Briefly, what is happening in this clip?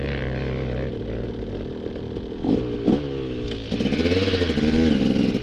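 Dirt bike engine running at low revs.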